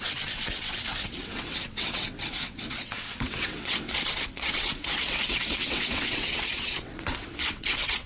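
A nail file rasping over a gel-coated fingernail in quick back-and-forth strokes, shaping the flat nail, with a few short pauses between runs of strokes.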